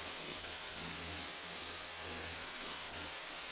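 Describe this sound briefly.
Steady high-pitched whine over an even hiss, unchanging throughout: static from the empty audio channel of an analog FPV video link.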